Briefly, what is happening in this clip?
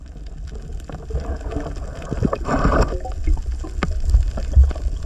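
Underwater water and bubble noise picked up by a housed camera.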